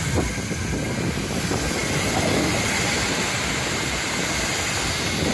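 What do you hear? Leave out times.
Steady loud rush of wind and ride machinery heard from a gondola of a Wieser Hurrican plane ride as it circles on its arm. The rushing swells and eases in waves.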